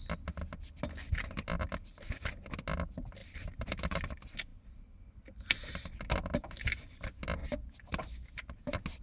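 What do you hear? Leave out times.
Dense, irregular metallic clicking and scraping as the screws of a homemade plate puller are turned with a hex bit, drawing the A/C compressor clutch plate off its shaft. The small pops are the clutch plate creeping out as the gap to the pulley widens.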